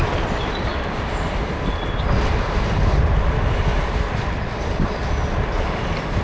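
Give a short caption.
Wind rumbling over the microphone and rolling noise from a bicycle ride, a constant low, fluctuating rush.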